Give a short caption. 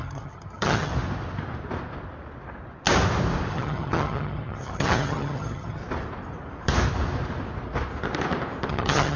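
Aerial firework shells bursting overhead.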